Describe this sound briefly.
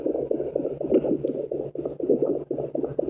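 Fetal Doppler speaker relaying unborn puppies' heartbeats from a pregnant German Shepherd's belly: a steady whooshing, crackling stream of fast overlapping beats, with two distinct heartbeats heard at once.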